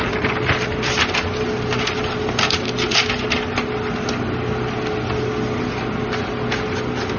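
A sheet of tracing paper rustling and clicking as it is fed by hand into a Canon LBP2900 laser printer, with the handling noises bunched in the first half, over a steady low hum.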